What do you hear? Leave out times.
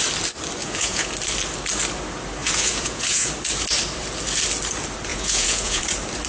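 Hairdressing foil being crinkled and folded onto hair in short, scattered crackles and rustles, over a faint low hum.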